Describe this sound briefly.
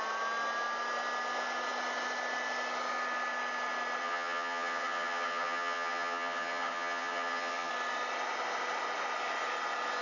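Hot-air heat gun switched on, its fan whine rising as the motor spins up.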